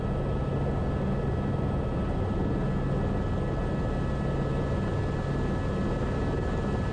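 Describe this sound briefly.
Airbus AS350 B3 Esquilo helicopter running steadily, turbine and rotor together: a constant high whine over a deep drone, with no change in level.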